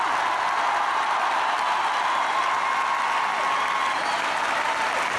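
Large concert audience applauding steadily, a dense even patter of many hands clapping.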